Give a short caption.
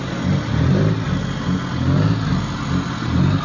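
Mercedes-Benz Actros truck's straight-six diesel engine, fitted with side-pipe exhausts, running and being blipped again and again in short revs, with a loud, deep exhaust note that has a distinct V-engine sound despite the straight six.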